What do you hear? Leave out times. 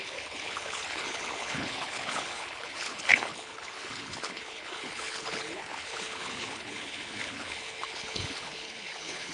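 Shallow river running over stones.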